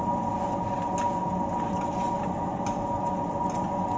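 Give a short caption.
A steady mechanical hum, with a dozen or so light, scattered clicks of a metal ladle against a frying pan as the food is stirred.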